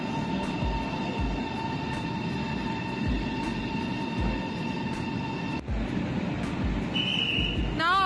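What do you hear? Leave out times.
Chinese high-speed train moving along the platform track.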